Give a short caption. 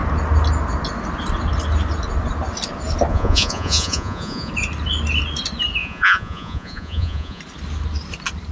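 Eurasian jays calling at the nest.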